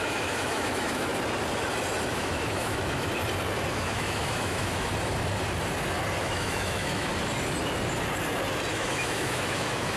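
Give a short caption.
Double-stack intermodal well cars of a fast CSX freight train rolling past at speed: steady, loud noise of steel wheels on rail.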